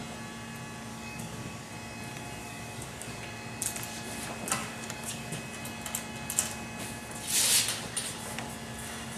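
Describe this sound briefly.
Clear vinyl patio curtain being slid along its roller track and gathered up.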